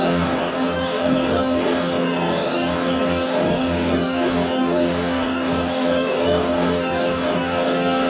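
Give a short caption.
Motorboat engine running steadily at speed, with wind and water rushing from the wake.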